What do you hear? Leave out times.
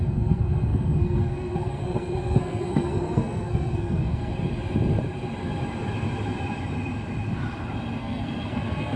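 Stadler KISS double-deck electric multiple unit (DB Intercity 2) pulling out and running close past, its electric traction drive whining in steady tones over the rumble of wheels on the rails.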